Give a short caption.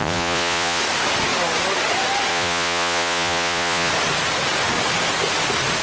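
Tsunami floodwater surging through a town street: a steady, loud rush of churning water, with a couple of sharp knocks of debris.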